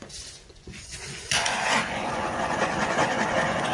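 A small handheld butane torch lights with a sudden click about one and a half seconds in, then burns with a steady hiss as its flame is passed over wet epoxy resin coasters.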